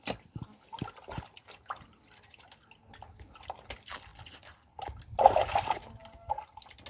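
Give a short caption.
Water sloshing and dripping in a plastic bucket as peeled cassava roots are rubbed and rinsed by hand.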